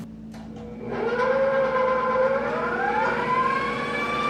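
KitchenAid stand mixer switched on: a few faint clicks, then its motor whine rises in pitch as it speeds up and settles into a steady run, the wire whisk beating stiff egg whites.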